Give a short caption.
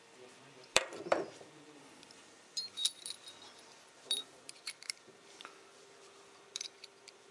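Small metal parts clinking and clicking in the hands: the body, nut and split retainer rings of a WardFlex StepSaver CSST compression fitting being handled. Irregular light clinks throughout.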